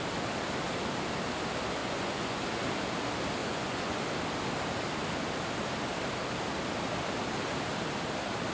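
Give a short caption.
Whitewater rushing through a narrow rock gorge: a steady, even rush of falling, churning river water.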